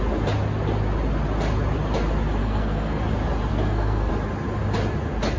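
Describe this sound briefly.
V/Line VLocity diesel railcar train departing at low speed.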